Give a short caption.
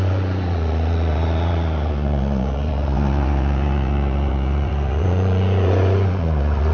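Dodge Ram's 5.9 L Cummins diesel engine under heavy throttle, pulling a semi dry-van trailer across soft mud.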